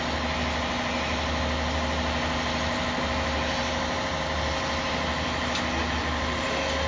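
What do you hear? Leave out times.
A crawler crane's heavy diesel engine running steadily under load.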